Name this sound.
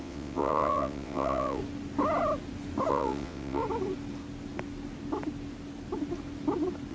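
guinea pig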